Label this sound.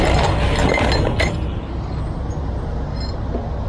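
anchor bolts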